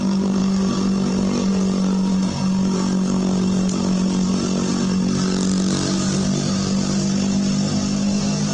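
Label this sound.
engine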